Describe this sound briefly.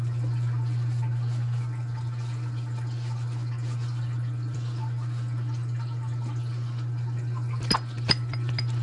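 A steady low hum.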